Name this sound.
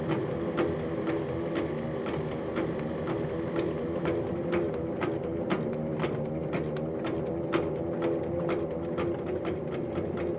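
machine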